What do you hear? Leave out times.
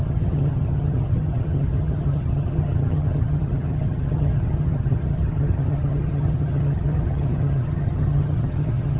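Steady low rumble of a car's tyres and engine heard from inside the cabin while cruising at motorway speed.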